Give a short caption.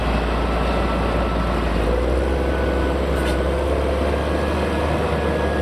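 Caterpillar 160M motor grader's diesel engine running under load as it pushes gravel, a steady drone whose pitch wavers.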